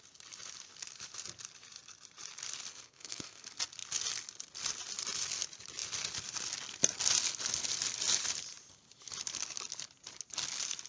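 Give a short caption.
Thin black plastic courier pouch crinkling and rustling as hands handle it and cut it open with scissors.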